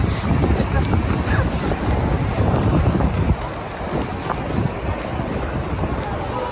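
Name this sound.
wind noise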